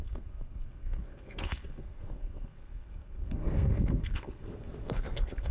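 Wind rumbling on the microphone over light water splashes and sloshing as a small trout is handled in a landing net held in shallow stream water. A louder splash or gust comes about three and a half seconds in.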